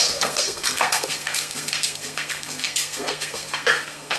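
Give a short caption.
German Shepherd's claws clicking and tapping irregularly on a laminate kitchen floor as it walks about.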